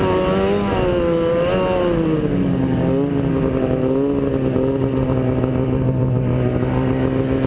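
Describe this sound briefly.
Arctic Cat F7 snowmobile's two-stroke twin engine running under way, its pitch rising and falling several times as the throttle is eased and opened again.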